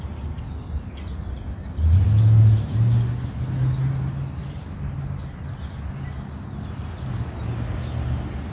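A low engine hum from a motor vehicle swells about one and a half seconds in, is loudest for a second or so, then fades slowly, while small birds chirp throughout.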